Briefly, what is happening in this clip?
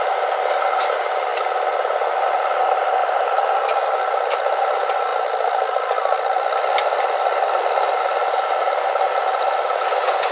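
JCB 3DX backhoe loader's diesel engine running steadily at working revs while it digs and loads soil, heard as a thin, hissy steady noise with a few faint clatters.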